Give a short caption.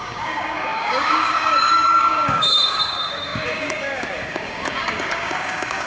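A basketball being dribbled and bouncing on a hard court in a children's game, with repeated short impacts, amid shouting voices of players and onlookers.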